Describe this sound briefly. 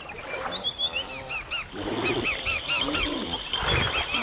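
Birds calling.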